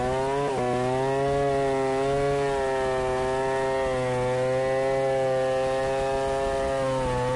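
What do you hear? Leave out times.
Stihl 070 two-stroke chainsaw at full throttle, ripping a kubi log lengthwise freehand, its pitch wavering as the chain loads in the cut.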